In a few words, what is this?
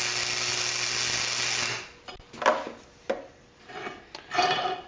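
welder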